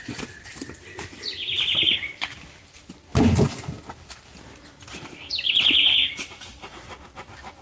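A bird calls twice, each time a short, high, rapid rattling trill. About three and a half seconds in there is a single heavy thud of a wooden post or log dropped on the dirt ground.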